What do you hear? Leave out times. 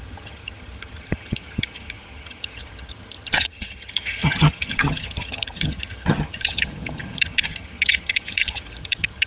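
Underwater ambience heard through an action camera's waterproof housing: a constant scatter of sharp clicks and crackles.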